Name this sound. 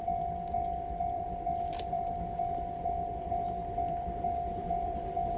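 crossing bell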